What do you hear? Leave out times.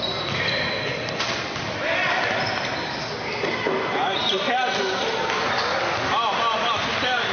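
Basketball being dribbled and bouncing on a hardwood court during a game in a large gymnasium, over the indistinct voices of players and spectators.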